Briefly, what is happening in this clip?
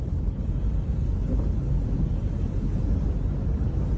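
A car driving through deep floodwater, heard from inside the cabin: a steady, loud rush and churn of water against the car, with a low rumble.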